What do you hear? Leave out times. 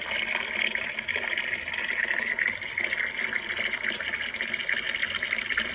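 Water pouring steadily from a spout and splashing, a continuous rushing, trickling sound.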